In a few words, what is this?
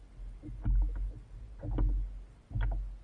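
kayak hull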